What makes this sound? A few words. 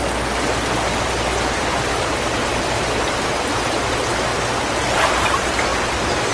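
stream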